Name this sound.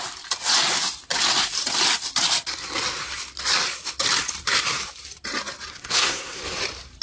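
shovel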